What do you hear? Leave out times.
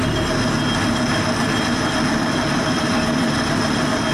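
Metal lathe turning a thick, hard steel bar, the cutting tool stripping off the outer skin: a steady machining noise with a hum and a high screech of tool on steel.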